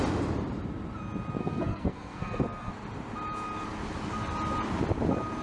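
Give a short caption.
Front-loading garbage truck's diesel engine running.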